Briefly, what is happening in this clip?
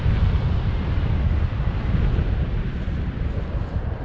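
Airflow buffeting an action camera's microphone under a tandem paraglider in flight.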